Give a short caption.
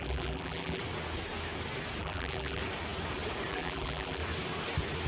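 Steady rain falling, an even hiss of drops, with a low rumble underneath.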